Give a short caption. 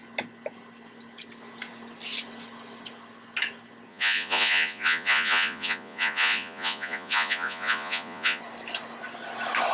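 Irregular metallic clicks and clinks from a hitch-mounted bike platform rack being adjusted by hand.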